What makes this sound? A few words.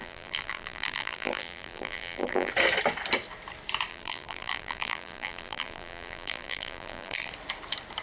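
plastic toy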